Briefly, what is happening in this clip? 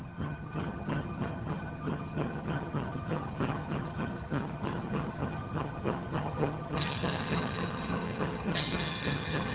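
Narrow-gauge steam train running, with the rhythmic clatter of the passenger cars on the rails.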